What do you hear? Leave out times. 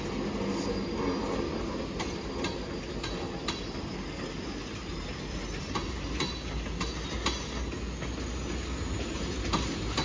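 Freight train cars, gondolas and tank cars, rolling past close by: a steady rumble of steel wheels on rail.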